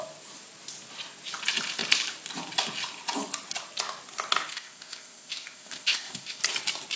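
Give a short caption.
A Jack Russell terrier's paws and claws pattering and ticking on wooden floorboards as it moves about, in scattered clicks.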